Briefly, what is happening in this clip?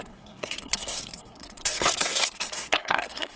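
Irregular clicks, taps and rustles of handling noise.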